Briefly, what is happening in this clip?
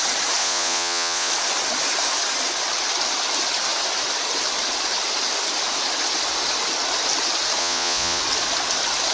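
Steady rush of running water in a fish tank.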